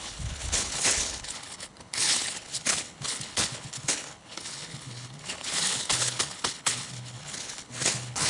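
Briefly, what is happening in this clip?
Machete chopping through dry banagrass canes, with dry leaves being torn away and rustling, heard as irregular sharp cracks and snaps between stretches of rustling.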